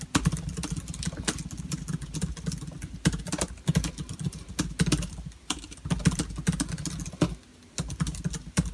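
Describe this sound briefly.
Fast typing on a laptop keyboard: a rapid, continuous clatter of key clicks, broken by a few brief pauses.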